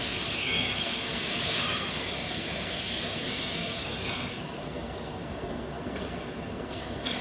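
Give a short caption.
Hand glass cutter scoring a large sheet of glass.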